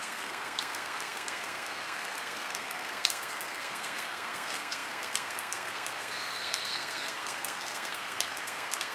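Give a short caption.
Steady rain falling on a wooden deck: an even hiss with scattered sharp taps of single drops.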